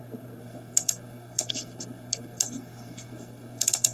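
Scattered keystrokes and mouse clicks at a computer: a double click about a second in, single clicks after it, then a quick run of about five clicks near the end, over a faint steady low hum.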